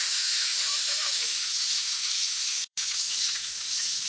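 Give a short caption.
Eggplant halves deep-frying in hot oil in an iron karahi over a wood fire: a steady, loud sizzle.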